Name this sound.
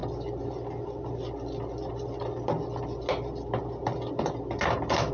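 plastic container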